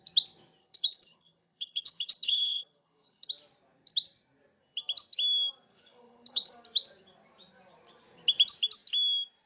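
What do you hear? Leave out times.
Caged European goldfinch singing: short bursts of quick twittering chirps, repeated one after another.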